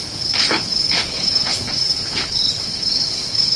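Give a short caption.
Crickets chirping in a steady, high, evenly pulsing chorus.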